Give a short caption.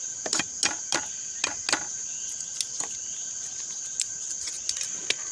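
Machete blade striking and shaving thin bamboo strips.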